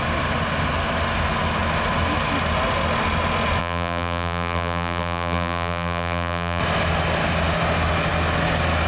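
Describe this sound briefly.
Claas Arion tractor's diesel engine running steadily under load as it drives a Lemken power harrow and seed drill through the soil: a constant low engine drone.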